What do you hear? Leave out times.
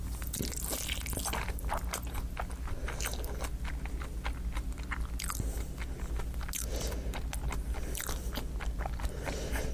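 Close-up mouth sounds of a person eating mutton curry, mutton fat and rice by hand: irregular crunching, biting and wet chewing and smacking.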